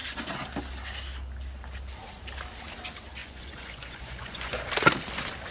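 Water splashing and sloshing in a crocodile pen, with one sharp, louder splash about five seconds in.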